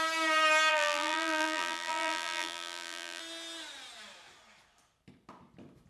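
Handheld high-speed power cutting tool whining steadily as it cuts the plastic center insert out of a truck grille, its pitch dipping briefly under load. About three and a half seconds in it is switched off and winds down, falling in pitch, followed by a few light knocks as the grille is handled.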